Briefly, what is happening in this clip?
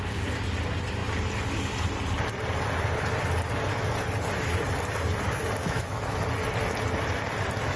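Amaranth leaves sizzling and bubbling in a wok in a fermented bean curd sauce thinned with a little water, stirred with a wooden spatula; a steady frying hiss.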